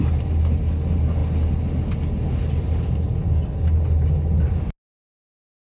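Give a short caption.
Irish Rail Class 22000 diesel multiple unit heard from inside the carriage, its diesel engine running with a steady low hum as the train pulls away from a station, with a few faint clicks.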